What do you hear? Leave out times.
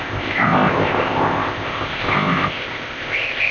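Old sedan's engine revving in several surges as the car is driven off the road into brush.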